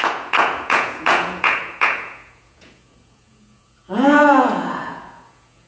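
Hand claps, about three a second, for about two seconds, then one drawn-out vocal exclamation of falling pitch from a woman's voice.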